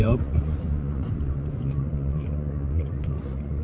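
A person chewing a mouthful of rehydrated freeze-dried macaroni, with faint scattered mouth clicks over a steady low hum.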